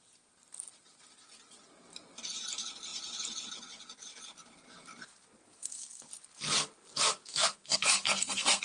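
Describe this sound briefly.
Steel palette knife scraping and mixing oil paint.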